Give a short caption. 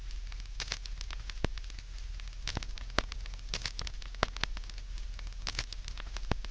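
Dense, irregular crackling and popping over a steady low hum, with no tune.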